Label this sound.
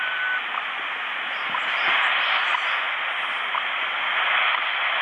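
shortwave radio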